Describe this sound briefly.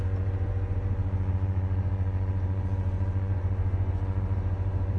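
Fishing boat's engine running steadily.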